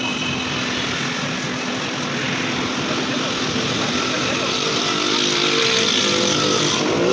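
Motor vehicle engine running over steady street traffic noise, its pitch rising a little near the end.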